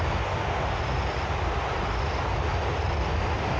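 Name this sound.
jet airliner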